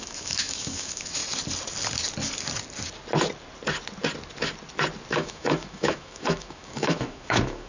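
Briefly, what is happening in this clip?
Plastic wrap crinkling around a rice ball.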